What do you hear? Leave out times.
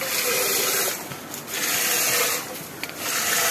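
Milk spurting from a water buffalo's teats into a metal pail during hand milking.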